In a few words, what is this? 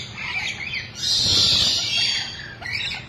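parrot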